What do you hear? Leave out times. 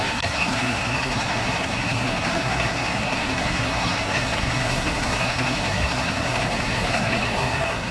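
Metal lathe running steadily while turning a brass part, its motor and gearbox giving a steady hum with a held whine.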